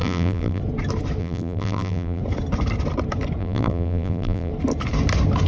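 Scattered light clicks and taps as crumb mixture is tipped from a plastic food-processor bowl into a metal muffin tin, the bowl knocking against the tin now and then.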